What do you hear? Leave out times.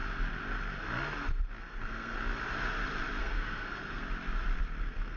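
Motocross bike's engine heard from on board while racing, its revs rising and falling through the corners and straights, with short dips where the throttle is shut off.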